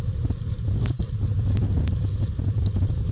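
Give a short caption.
Wind buffeting the microphone of a camera riding on a bicycle along a dirt trail: a steady low rumble with frequent small clicks and knocks from the bumpy ground.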